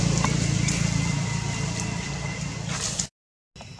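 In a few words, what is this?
forest ambience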